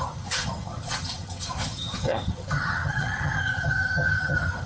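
A rooster crowing once, faint: one long call of about two seconds, starting just under three seconds in. A few light clicks come before it.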